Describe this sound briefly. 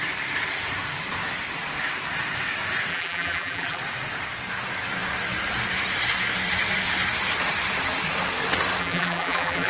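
OO gauge model trains running round the track.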